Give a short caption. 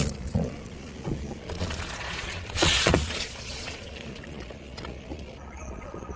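A car tyre rolling over plastic cups and bottles of coloured liquid, crushing them: crackling plastic, bursts and splashes of spilling liquid, over a low rumble of the tyre on asphalt. Several short clips are cut together.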